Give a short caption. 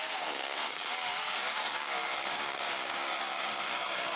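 A handheld power saw cutting through a willow limb.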